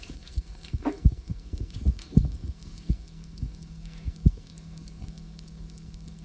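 Irregular low thumps and knocks as a dog noses and pushes a plastic treat-dispensing tumbler toy about on a tile floor, dying away after about four and a half seconds, over a faint steady hum.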